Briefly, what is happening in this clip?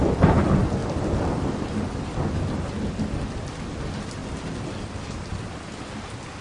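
Thunderstorm: rolling peals of thunder over steady rain.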